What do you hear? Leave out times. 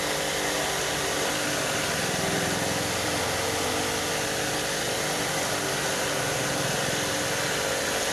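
Steady mechanical hum with several held tones over a haze of background noise, picked up by a phone's microphone.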